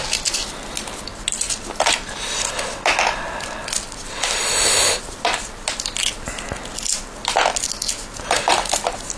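Gloved hands handling and tearing food: light crinkling and rustling with scattered small clicks and taps, and a longer crinkle about halfway through.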